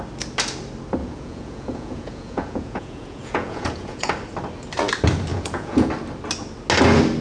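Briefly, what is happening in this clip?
Hand crimping tool pressing butt connectors onto headlight wires, with scattered clicks and knocks of tools and wire handled on a metal workbench.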